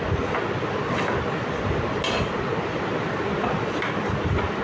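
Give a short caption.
A few sharp metal clicks from a scooter's greased side-stand pivot rod being pushed into the stand bracket.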